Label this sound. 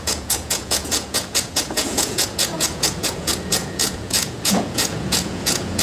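ratchet wrench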